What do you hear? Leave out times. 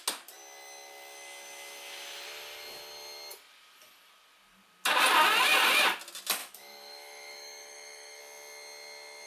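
Yamaha Majesty 125 FI scooter being cranked over again and again without starting.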